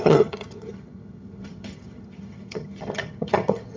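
A glass pot lid clinks down onto a small frying pan, the loudest sound. Then come a few lighter knocks and clicks as the pans are moved about on a wooden cutting board.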